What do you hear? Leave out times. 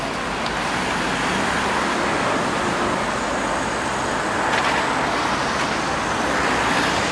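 Steady city street traffic: cars and buses passing.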